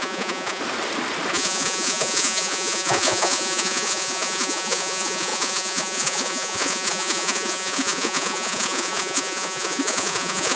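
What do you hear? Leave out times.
Steady rushing water noise with scattered sharp ticks.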